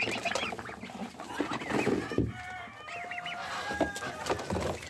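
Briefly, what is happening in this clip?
Chickens clucking in runs of short, even notes, with two bouts of louder, higher calls, while a flock pecks feed from a plastic basin. Sharp clicks of beaks knocking on the basin run through it.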